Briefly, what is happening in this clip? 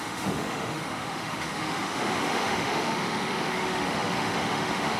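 Autocar ACX front-loader garbage truck with a New Way Mammoth body running while its forks and a portable tipper tip a commercial roll cart into the hopper.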